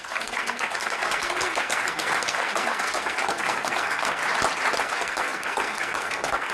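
Audience breaks into applause, many hands clapping in a dense, steady patter that starts suddenly after a brief quiet.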